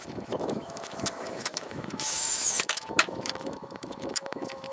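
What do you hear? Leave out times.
Building-site work noise: a handheld circular saw cutting lumber in short loud bursts, mixed with knocks and clatter of framing work.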